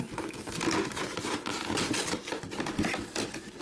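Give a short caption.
Thin cardboard box being torn apart by hand and a clear plastic display case handled: a steady run of crackles, clicks and rustles.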